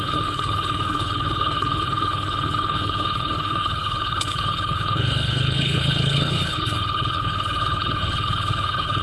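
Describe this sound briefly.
Motorcycle engine idling steadily, with a strong low hum and a constant whine.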